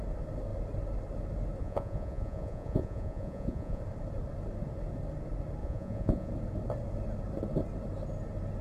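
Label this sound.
fireworks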